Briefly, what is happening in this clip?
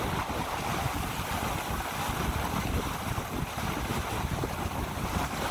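Water rushing and splashing along the hull of a San Juan 23 sailboat heeled under sail, under steady wind buffeting on the microphone.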